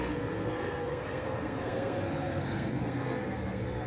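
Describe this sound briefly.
Street stock race car engine running hard on track, a dense steady drone whose pitch rises and falls slightly.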